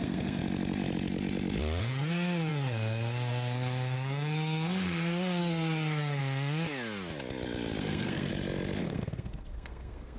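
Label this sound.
chainsaw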